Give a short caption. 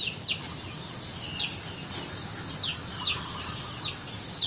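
Domestic chicks peeping.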